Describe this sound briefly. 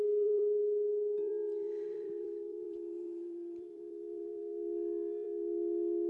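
Crystal singing bowls rung by mallets circling their rims: several long sustained tones overlap and swell slowly with a wavering beat.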